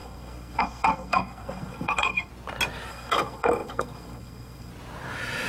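Metal utensils clinking and scraping against a china serving plate while a wedge of stuffed cabbage is cut and lifted out, in a series of light, irregular clinks.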